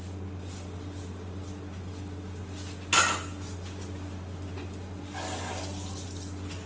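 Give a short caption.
A metal ladle clanking against a wok a few times.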